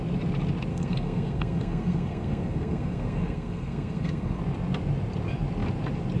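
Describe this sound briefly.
Low, steady hum of a vehicle rolling slowly, heard from inside the cabin, with a few faint clicks.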